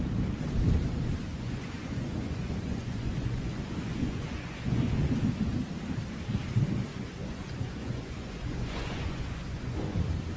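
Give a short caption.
Thunderstorm.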